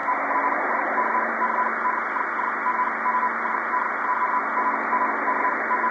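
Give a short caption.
Recorded radio broadcast played back, amplified.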